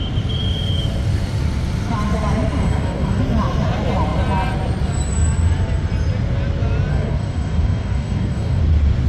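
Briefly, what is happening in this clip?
A high-pitched whistle blown in long, steady blasts.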